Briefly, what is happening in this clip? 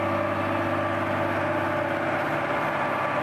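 Diesel engine of a Dynapac single-drum road roller running steadily at constant speed, a continuous hum that barely changes.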